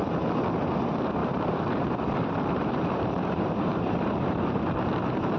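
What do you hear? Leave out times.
Steady, loud wind rush buffeting the microphone of a camera moving along a road, with the running noise of the vehicle carrying it underneath.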